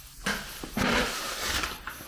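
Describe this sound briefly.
Handling noise.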